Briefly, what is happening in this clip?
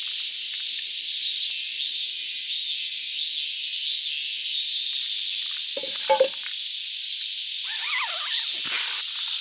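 Steady, loud, high-pitched chorus of summer insects in woodland, unbroken throughout.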